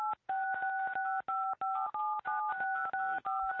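Phone keypad tones: a rapid run of about twenty short two-note DTMF beeps as a text message is typed on the phone. They come through a phone line.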